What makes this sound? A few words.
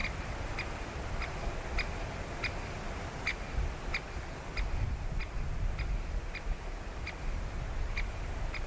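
woodpecker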